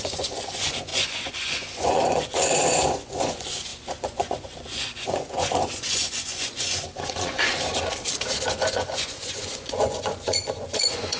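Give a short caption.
Outer ball bearings on a Sea-Doo 951 DI crankshaft spun by hand, giving an uneven crunchy rasp.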